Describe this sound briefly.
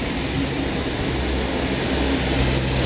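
Honda VT125 Shadow's small V-twin engine idling steadily through its aftermarket 'Shotgun' exhaust.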